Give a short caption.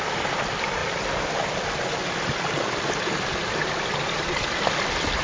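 Small stream running over rocks: a steady rush of water that grows slightly louder, with a few sharp clicks over it.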